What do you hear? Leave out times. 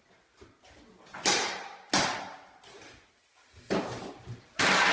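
Metal bangs and clanks with ringing tails from a wall-mounted boiler's sheet-metal casing as it is worked loose and taken off the wall.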